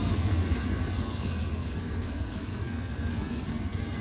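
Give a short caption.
Florida East Coast freight train's cars rolling past.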